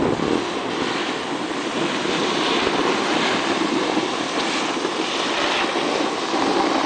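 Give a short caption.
Continuous hiss and scrape of snow under a moving rider on a groomed slope.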